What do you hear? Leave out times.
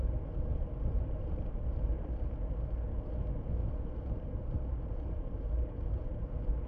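Bicycle at race speed heard from a Fly6 rear-facing camera mounted on it: steady wind rush on the microphone with tyre and road rumble, unbroken throughout.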